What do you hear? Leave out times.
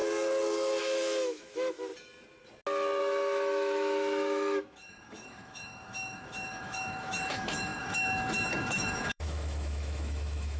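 A cut-together run of train sounds.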